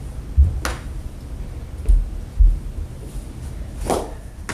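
Mini hockey sticks clicking sharply during knee hockey play: once about half a second in and twice near the end, with a few dull low thumps in between.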